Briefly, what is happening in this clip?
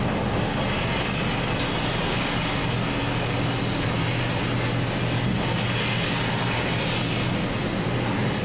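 Steady drone of construction-site machinery running, a constant low hum under a wide hiss.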